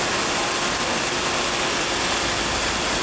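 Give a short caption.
Steady rush of river water, with a faint high whine from the RC excavator's electric motors starting and stopping several times as the arm works.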